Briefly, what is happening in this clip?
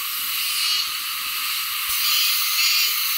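Scattered soft knocks and scuffs from handling a woven bamboo basket and pulling on rubber boots, over a steady high hiss.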